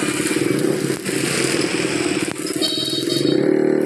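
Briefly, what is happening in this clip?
Stick (arc) welding on a broken steel truck rear axle: the arc crackles and sizzles steadily over a low hum.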